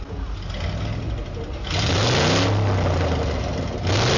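Engine running, then revved hard twice, about two seconds apart: each rev climbs quickly and holds high for roughly half a second at full loudness before dropping back.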